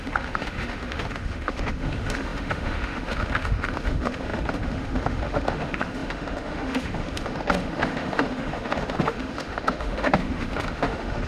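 Mountain bike rolling down a rock slab: knobby tyres crunching over grit and stone, with frequent sharp clicks and rattles from the bike over a steady hum and low wind rumble on the microphone.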